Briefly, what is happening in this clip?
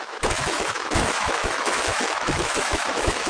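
Pooram vedikettu fireworks firing as an unbroken rapid barrage, the bangs and cracks so close together that they run into one another with no pause.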